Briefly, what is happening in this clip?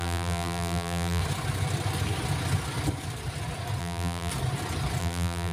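Passenger jeepney's diesel engine running steadily with a low rumble as it creeps along a wet dirt lane, heard from the driver's seat.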